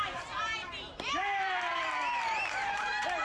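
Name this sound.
crowd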